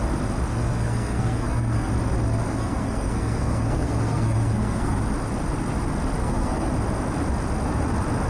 Ulica heroja Bračiča, Maribor, Slovenia - corners for one minute
one minute for this corner: Ulica heroja Bračiča 14
20 August 2012, ~21:00